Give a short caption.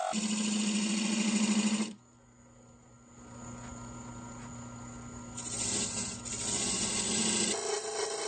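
Wood lathe turning a spalted oak cup blank while a hand-held tool cuts and scrapes the spinning wood.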